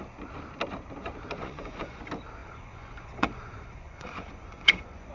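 Scattered clicks and knocks of an electric trolling motor's clamp bracket being tightened onto a wooden transom board, with two sharper knocks in the second half, over a steady low rumble.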